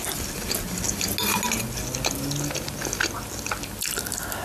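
Close-miked chewing of a puff-pastry bite, with scattered wet mouth clicks, and a metal spoon clinking in a ceramic bowl of borscht as a spoonful is scooped near the end.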